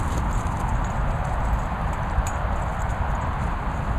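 Low rumbling handling noise from a handheld camera swung close over grass, with a couple of faint clicks.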